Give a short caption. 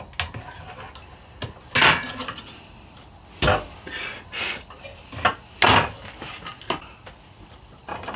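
Hands working over a graphics card and its dust-clogged aluminium heatsink: scattered clicks and knocks of parts being handled.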